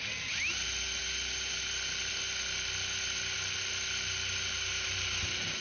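Cordless drill running at full speed, boring a bolt hole through a gusset and both walls of a metal tube. It spins up with a rising whine, holds a steady pitch for about five seconds, then stops suddenly near the end.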